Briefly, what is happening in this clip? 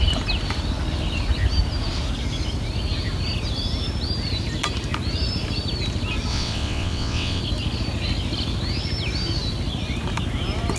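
Outdoor rural ambience: birds chirping over and over in short high arching calls, over a steady low background rumble.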